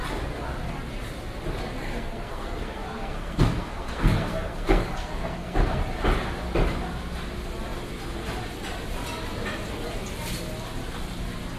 沙鹿公有零售市場, Shalu Dist., Taichung City - the indoor markets
walking in the indoor markets